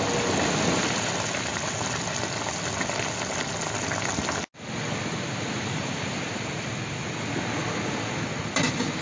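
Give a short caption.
Food sizzling in a wok over a portable gas stove burner, with a steady hiss.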